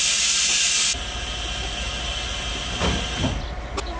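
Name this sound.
air brakes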